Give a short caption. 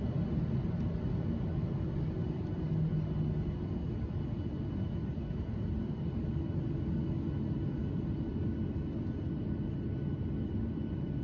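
Cabin noise inside a Boeing 737-800 on the ground: a steady, even rumble from its CFM56-7B engines running without spooling up, with a faint high whine over it, as the aircraft rolls slowly.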